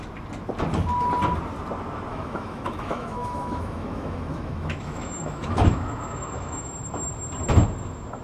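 Tram sliding doors at a stop: two short high beeps, then a thin high whine for a few seconds with two heavy thumps as the doors move and shut, over the tram's steady rumble.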